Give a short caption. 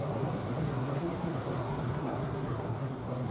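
Steady street background noise: an even rush with no distinct events.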